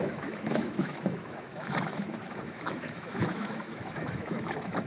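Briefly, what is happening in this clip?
Wind buffeting the microphone and water slapping against a small boat's hull on choppy open sea, in irregular gusts and splashes.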